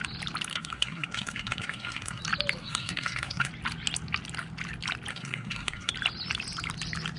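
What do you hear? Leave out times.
Small recirculating fountain birdbath trickling and dripping steadily over its stone into the basin.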